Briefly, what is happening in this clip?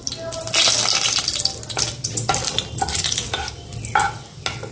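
Hot oil sizzling lightly around a dried red chilli and bay leaves as they are tempered, with a wooden spatula clicking and scraping against the non-stick pan as it stirs.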